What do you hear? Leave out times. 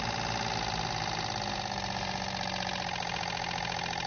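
A paper strip held against the spinning three-blade cardboard fan of a homemade DC-motor blower makes a rapid engine-like buzz, much like a three-cylinder kei-car engine.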